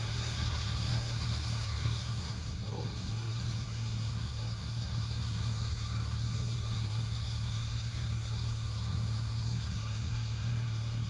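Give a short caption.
Yamaha Tracer 900 GT's three-cylinder engine, fitted with an Akrapovic exhaust, idling steadily with a low, even note; the revs stay constant throughout.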